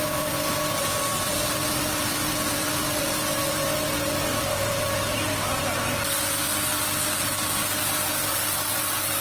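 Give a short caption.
Vertical plastic colour mixer running: a steady machine hum with a few held tones over a hiss of tumbling plastic granules.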